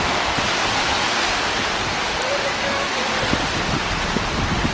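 Small waves washing over the sand at the shoreline, a steady hiss of surf.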